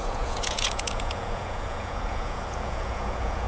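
Steady low outdoor rumble, with a few short clicks and crackles about half a second and half a second in.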